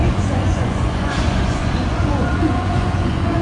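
Outdoor city background: a steady low rumble with faint, scattered distant voices.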